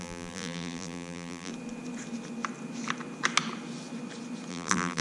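Light metal clicks as a clip-on wheel weight is handled and set on the steel rim's edge, then near the end sharp taps, about three a second, as the weight is hammered onto the rim lip with a wheel-weight hammer. A steady low hum sits underneath.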